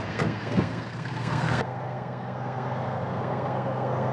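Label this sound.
police siren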